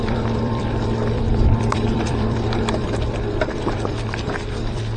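Ozark Trail mountain bike rolling along a dirt trail: a steady low rumble of tyres and rushing air, with one sharp clack about two seconds in.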